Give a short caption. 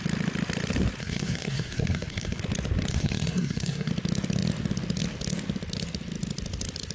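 Valach 120 B2-4T twin-cylinder four-stroke engine of a large-scale RC model plane running at low throttle with an uneven popping, growing fainter as the plane moves away.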